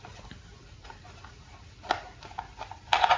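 Screwdriver working a screw out of the back of a small plastic analog multimeter case, with a few short clicks and knocks of the case being handled. The loudest knock comes near the end.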